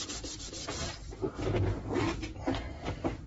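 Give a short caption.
Irregular rubbing and scraping as small parts of a soldering station are handled on the bench.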